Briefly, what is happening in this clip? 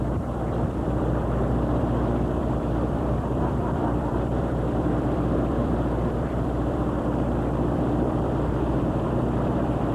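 A commercial fishing boat's engine running with a steady drone, heard from on board.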